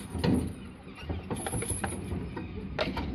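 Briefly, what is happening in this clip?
Tram horse's hooves clip-clopping in irregular sharp strikes while it pulls a horse-drawn tram along its rails, over a steady low rumble.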